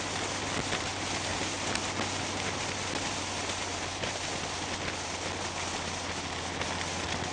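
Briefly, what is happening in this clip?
Motorcycle riding noise.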